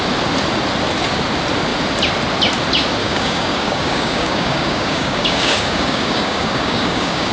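Dry palm fronds rustling as they are handled and fixed onto a bamboo frame, over a steady outdoor hiss. A bird gives a few short falling chirps, in two groups about one and a half and five seconds in.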